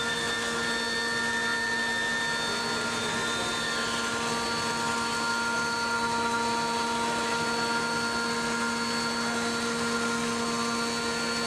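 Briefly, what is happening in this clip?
5-axis CNC machine running a cut: a steady whine of several held tones over a hiss.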